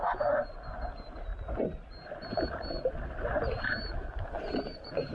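Water sloshing around a small fishing boat, with a louder rush of water in the first half second and a sharp knock about two seconds in, then softer scattered knocks.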